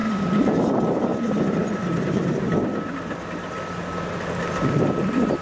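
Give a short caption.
Motor grader's heavy diesel engine working, its pitch rising and falling as the load changes.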